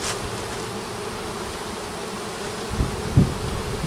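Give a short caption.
Steady buzzing of thousands of package honeybees being installed into a hive.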